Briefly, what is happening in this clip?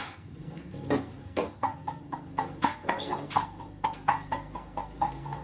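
Clicks and knocks of the plastic and metal parts of an HP LaserJet Pro MFP M26a printer being handled and worked with a screwdriver during disassembly, with stretches of fast, even ticking.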